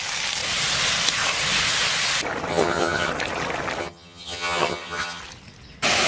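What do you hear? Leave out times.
Curry sizzling and bubbling hard in a wide open cooking pan (karahi), a steady loud hiss heard in several short clips that cut in and out abruptly.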